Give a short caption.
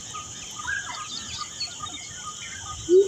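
Rural outdoor ambience: a steady high drone of insects, with scattered bird chirps and whistles.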